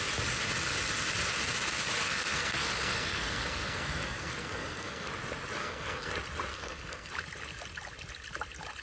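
Water hissing and sizzling hard in a hot steel frying pan over a campfire, turning to steam. It starts suddenly and loud, then slowly dies down into scattered popping and crackling as the pan settles toward bubbling.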